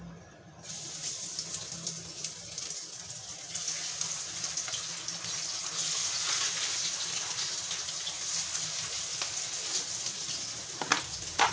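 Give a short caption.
Milkfish (bangus) fillets frying in hot oil in a frying pan.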